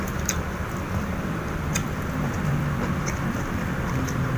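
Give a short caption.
A man chewing fried duck close to the microphone, with scattered short sharp clicks and smacks of mouth and fingers as he tears the meat apart by hand.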